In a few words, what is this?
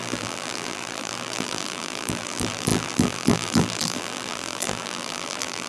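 transformer laminations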